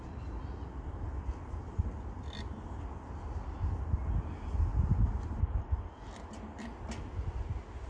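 Low, uneven rumble of wind on the microphone, with a few short, sharp sounds close together near the end.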